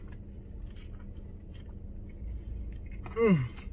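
A person chewing a mouthful of sandwich close to the microphone, with soft wet mouth clicks and smacks. About three and a half seconds in comes one short vocal sound of enjoyment that falls in pitch.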